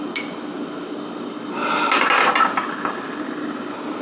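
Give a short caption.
Cast-metal pieces of a Hanayama Cast Coil puzzle clicking and clinking against each other as the puzzle is worked apart. Two light clicks come first.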